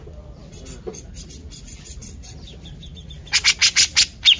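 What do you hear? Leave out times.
Cucak jenggot (grey-cheeked bulbul) singing.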